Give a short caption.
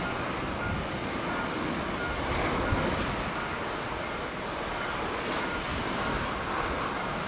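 Jet airliner's engines at takeoff thrust, a steady roar as it accelerates down the runway and lifts off.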